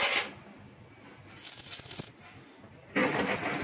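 A metal handle clinks sharply against an iron kadai, then comes the crackle of arc welding in two short bursts as the handle is tack-welded to the pan's rim, the second burst louder, near the end.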